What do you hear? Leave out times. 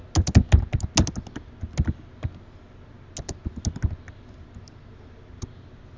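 Typing on a computer keyboard.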